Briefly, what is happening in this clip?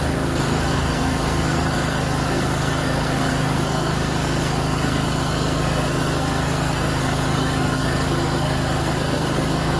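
DJI Agras T30 agricultural spray drone hovering and spraying, its electric rotors giving a loud, steady hum.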